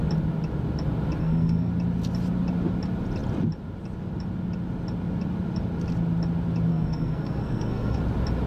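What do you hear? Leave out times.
A vehicle engine idling steadily.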